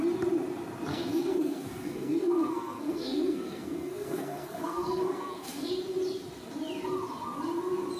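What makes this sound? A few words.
dove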